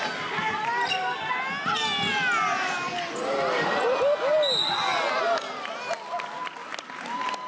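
Gym crowd and players shouting during a basketball game, with the ball bouncing on the hardwood court. Sharp knocks and claps come toward the end.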